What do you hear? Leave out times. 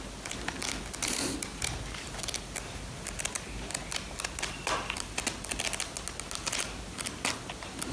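Paper pages of a paperback book being fanned through by hand: a faint, rapid run of page flicks and ticks.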